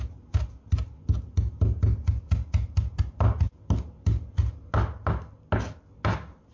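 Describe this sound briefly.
Kitchen knife chopping fresh parsley and chives on a wooden cutting board.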